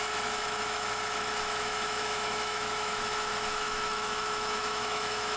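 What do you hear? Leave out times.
Vevor RR500 refrigerant recovery machine running steadily on its slow recovery setting, a constant mechanical hum with a steady whine, as it pumps refrigerant into the recovery tank.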